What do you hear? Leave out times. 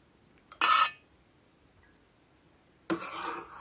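A cooking utensil scraping and rubbing against a stainless steel bowl and pot in about six short bursts with pauses between, as cooked instant noodles are stirred and lifted out.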